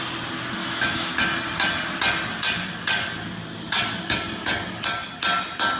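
Blacksmith's hand hammer striking forged iron scrollwork on an anvil: about thirteen sharp metallic blows, two to three a second, each with a brief ring, in two runs with a short pause between them. A steady hiss comes before the first blow, about a second in.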